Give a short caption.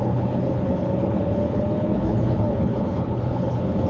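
Cabin sound of a Mercedes-Benz Citaro G articulated bus with a Voith automatic gearbox on the move: the engine and drivetrain run with a low rumble and a whine that rises in pitch as it picks up speed a few times, over road noise.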